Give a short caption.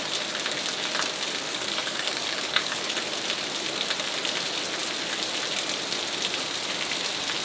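Steady rain falling on the leaves of dense broadleaf trees, heard as an even hiss with many fine drop ticks.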